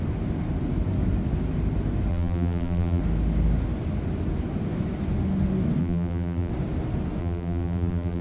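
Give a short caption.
Steady rush of wind and churning wake water along the side of a moving cruise ship, with a low engine drone from a small boat running close alongside.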